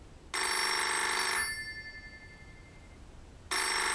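Rotary-dial wall telephone ringing twice, each ring about a second long and fading off briefly, the second starting about three seconds after the first.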